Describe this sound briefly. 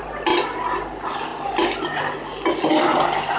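A spoon stirring thick chicken curry gravy in a clay pot, knocking and scraping against the pot's side and rim several times.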